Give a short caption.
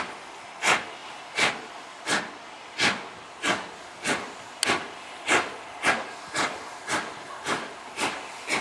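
LMS Stainer 'Black 5' 4-6-0 two-cylinder steam locomotive starting away with a train.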